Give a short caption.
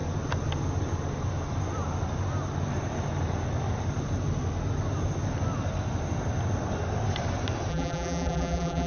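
Crickets and other field insects chirring steadily over a low rumble, with a few sharp clicks scattered through.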